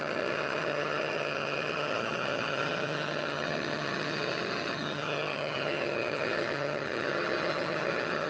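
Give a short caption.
Engine sound of a radio-controlled MAN tipper truck, running steadily as the truck reverses slowly.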